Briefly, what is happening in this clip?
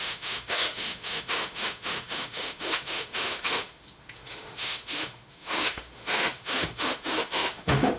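Hands working inside a desktop PC case: scattered clicks and knocks of parts being handled.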